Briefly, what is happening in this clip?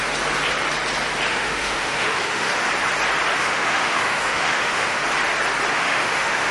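A large congregation applauding steadily, a dense unbroken clatter of many hands.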